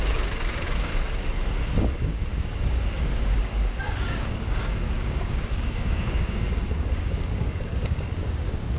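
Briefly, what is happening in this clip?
Road traffic.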